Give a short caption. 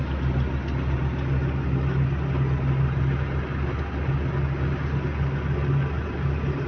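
Tata 2518 Ex truck's diesel engine running steadily while the truck drives along the road, heard from inside the cab.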